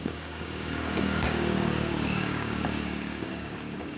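A motor vehicle engine passes by, swelling over the first two seconds and then fading as its pitch sinks. A football is kicked twice, with sharp thuds near the start and about one and a half seconds in.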